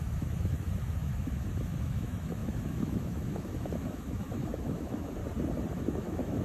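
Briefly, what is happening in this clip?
Heavy post-typhoon surf breaking and washing up a stony beach, with strong wind buffeting the microphone into a deep rumble.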